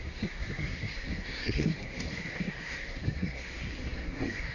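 Crows cawing repeatedly, with a few short low rumbles, the loudest about one and a half seconds in.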